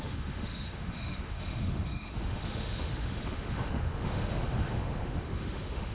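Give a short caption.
Airflow buffeting the microphone during a paraglider flight, with about half a dozen short high beeps from the pilot's variometer.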